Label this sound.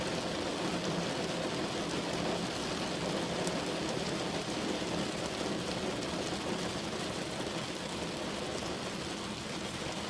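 rain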